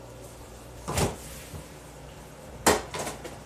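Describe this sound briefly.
Kitchen handling noises during meal preparation: about seven separate knocks and clunks of containers, utensils and cupboard or appliance doors.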